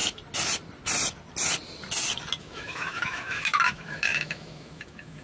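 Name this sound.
spray bottle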